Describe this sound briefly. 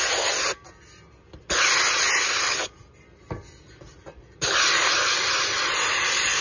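Compressed air hissing out of a Harbor Freight handheld gravity-feed blast gun as it sprays blasting media onto an old painted wheel to strip the paint.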